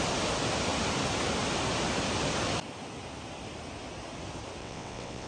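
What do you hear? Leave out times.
Steady, loud rush of Oryeon Falls, water cascading down a rocky gorge.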